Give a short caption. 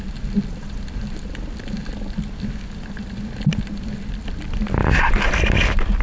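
Underwater sound picked up by a camera's microphone: a low rumble with scattered clicks.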